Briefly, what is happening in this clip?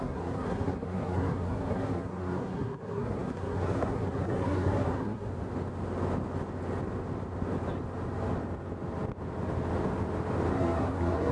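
A boat's engine running steadily under way, with wind and water rushing past.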